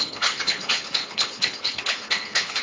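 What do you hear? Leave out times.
Metal pepper mill being twisted, grinding peppercorns.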